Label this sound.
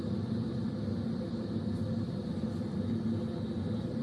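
hum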